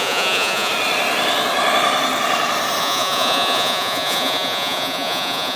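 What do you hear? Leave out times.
Several radio-controlled scale trucks' electric motors and gearboxes whining together, their pitches drifting up and down as they drive.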